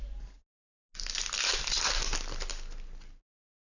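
Trading cards being handled and sorted by hand, rustling and crinkling: a short rustle, a pause, then a louder crinkling stretch of about two seconds.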